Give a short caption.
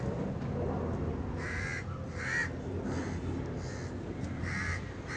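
Crow cawing.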